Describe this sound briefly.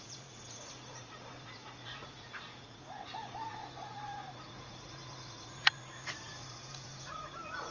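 Early-morning chorus of many birds calling at once: rapid high trills, short chirps and whistled notes that slide up and down, with a steady high-pitched insect drone.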